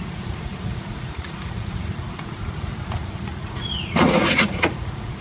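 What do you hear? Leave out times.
Mechanical handling noise from a homemade slingbow fitted with a fishing reel.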